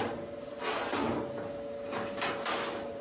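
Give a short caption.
Sheet-metal repair piece being handled and held up against the body to be marked.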